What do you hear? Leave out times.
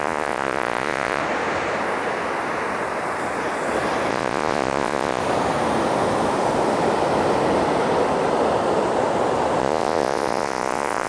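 Sea surf washing up a sandy beach.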